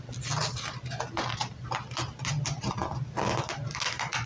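Page of a hardcover picture book being turned and pressed flat: a run of faint paper rustles and crinkles, busiest about three and a half seconds in.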